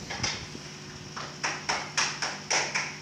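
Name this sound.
tapping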